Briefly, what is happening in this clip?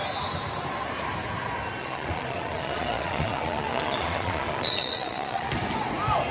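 Echoing din of a big hall full of volleyball games: many voices talking and calling out at once, scattered sharp smacks of volleyballs being hit or bouncing, and a few short, high squeaks of sneakers on the sport-court floor.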